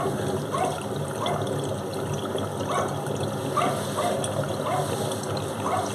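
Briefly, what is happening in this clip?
Beko front-loading washing machine tumbling wet laundry.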